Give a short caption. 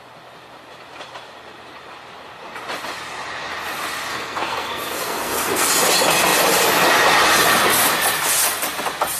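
Diesel railcar approaching and passing close by, its wheels clacking over the rail joints.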